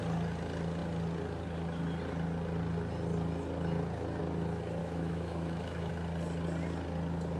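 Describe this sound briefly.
Helicopter hovering close by, a steady low drone of rotor and engine.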